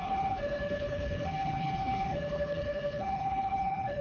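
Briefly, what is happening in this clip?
Railway level-crossing warning alarm from the horn loudspeaker on the crossing post.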